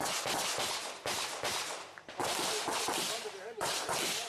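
A string of pistol shots in practical shooting, several sharp reports spaced roughly half a second to a second apart, each with a long echoing tail.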